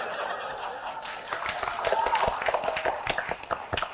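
Studio audience laughing and applauding, the clapping growing denser about one and a half seconds in.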